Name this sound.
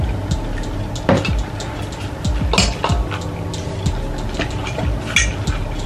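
cutlery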